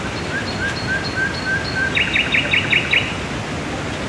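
A bird singing faintly over a steady background hiss: a row of short, soft whistled notes, then about halfway in a quick series of about six louder, sharply descending notes.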